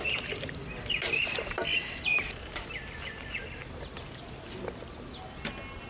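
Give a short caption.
Wet squelching and clicking of a hand mixing marinated chicken legs in a large aluminium pot, with irregular sharp clicks throughout. Faint birds chirp in the background now and then.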